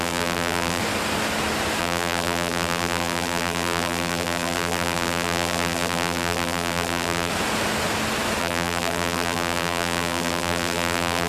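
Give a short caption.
Steady rushing airflow noise in flight, an even hiss that does not change, with a faint steady hum underneath.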